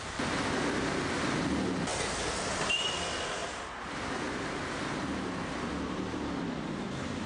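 City road traffic: car and engine noise of vehicles passing on a street, with one vehicle's engine pitch bending as it goes by. The sound changes abruptly a few times, and there is a brief high squeal about three seconds in.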